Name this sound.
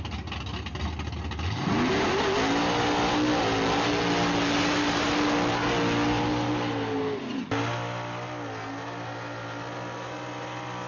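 race car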